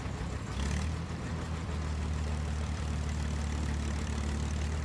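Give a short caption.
A John Deere tractor engine running steadily while it drives a belted corn husker.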